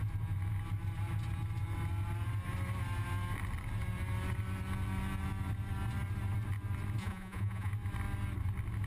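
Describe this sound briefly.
Rally car engine heard from inside the cockpit at full speed, its pitch rising repeatedly under acceleration and dropping back at each gear change, over a steady low rumble.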